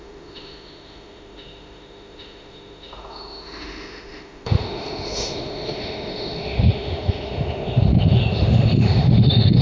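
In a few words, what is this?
songbirds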